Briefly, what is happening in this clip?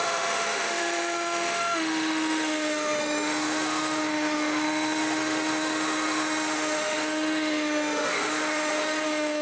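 Hoover PowerMax Supreme upright vacuum cleaner running on carpet in self-propelled mode, with a steady motor whine over the rush of air.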